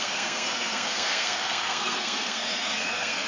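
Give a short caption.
Flux-cored arc welding on a steel pipeline repair sleeve: the arc gives a steady, unbroken hiss.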